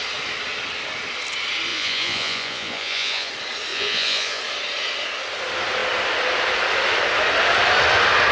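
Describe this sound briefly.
Airbus A350-900's Rolls-Royce Trent XWB turbofans running at low taxi thrust.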